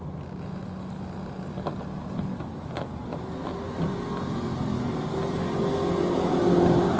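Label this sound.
engine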